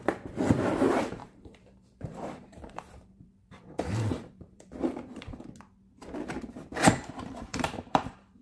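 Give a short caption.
Laptop box packaging being opened and handled.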